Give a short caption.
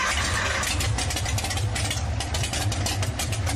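An engine running steadily, a low rumble with a noisy crackle above it and no revving.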